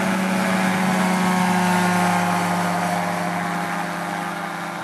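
Gyrobee gyrocopter's Rotax engine and pusher propeller running hard through the takeoff run and lift-off: a steady, loud drone. It peaks about two seconds in, then fades and drops slightly in pitch as the aircraft climbs away.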